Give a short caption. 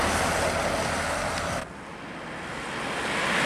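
Light diesel trucks driving past close by on a highway.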